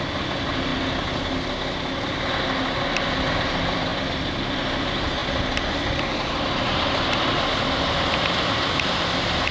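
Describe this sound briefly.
Diesel engine of a MAN truck with a drawbar trailer running slowly at low speed while manoeuvring.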